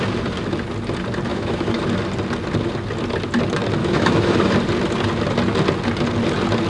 Soundscapes > Nature
Raindrops hitting a window with steady intensity, creating a close and detailed sound.
ambience, drops, hitting, rain, storm, weather, wet, window